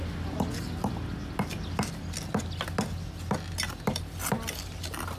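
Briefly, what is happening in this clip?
Bricks being tapped down into mortar with a mason's trowel.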